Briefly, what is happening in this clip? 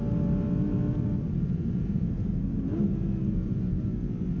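Lamborghini Huracán Evo's naturally aspirated V10 heard from inside the cabin under hard acceleration.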